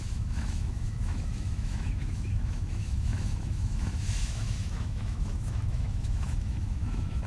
Spring Island, SC, USA
horse eating hay